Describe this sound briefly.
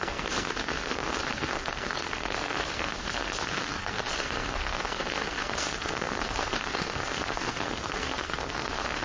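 Steady rain falling, a dense even hiss with scattered sharper drop ticks.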